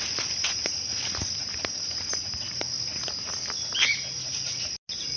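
Footsteps walking down a concrete lane, about two steps a second, over a steady high-pitched insect drone, with a few short high chirps. The sound drops out for an instant near the end.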